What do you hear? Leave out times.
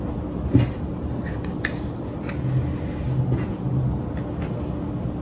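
Irregular clicks and knocks of hard 3D-printed plastic parts being handled and set down on a tabletop, with bearing-fitted plastic gears clicking into place on a plastic frame plate.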